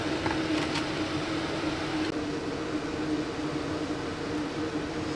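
Steady mechanical hum of a running machine with a constant low tone, with a brief knock about half a second in.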